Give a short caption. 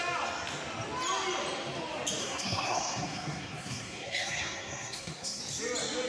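Basketball bouncing on a hardwood gym floor during a youth game, with players' and spectators' voices carrying over it. Everything echoes in the large gym.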